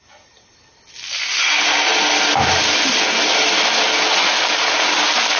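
Thick tapioca ada dosa batter sizzling steadily on a hot cast-iron tawa as a ladle spreads it into a round. The sizzle starts about a second in, and a single knock sounds about two and a half seconds in.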